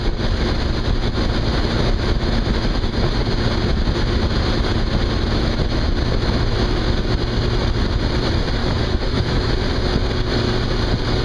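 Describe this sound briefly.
Yamaha FJR1300's inline-four engine running at a steady highway cruise under a continuous rush of wind and road noise.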